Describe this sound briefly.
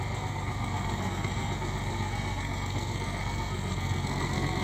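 Diesel engine of a Caterpillar crawler tractor running steadily as it slowly pushes a vintage harvester onto a trailer.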